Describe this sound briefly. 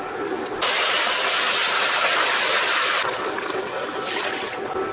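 Liquid being poured into a pot of oxtail pieces.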